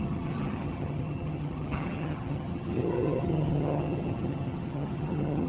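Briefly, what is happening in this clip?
Heavy diesel engines running with a steady low rumble, echoing in a ship's enclosed vehicle deck.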